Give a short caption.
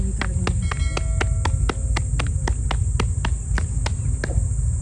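Tandoori roti dough slapped from palm to palm to stretch it: a few irregular, heavier slaps.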